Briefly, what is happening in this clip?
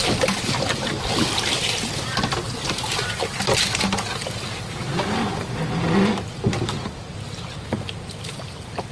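Water splashing and sloshing around a small paddled boat.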